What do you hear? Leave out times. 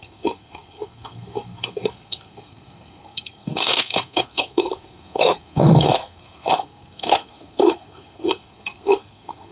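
Crunchy bites into a kerupuk cracker, eaten close to the microphone.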